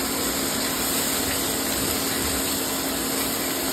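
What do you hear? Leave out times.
Tomato-onion purée with ground spices frying and sizzling in a non-stick pan while being stirred: a steady sizzling hiss with a steady low hum underneath.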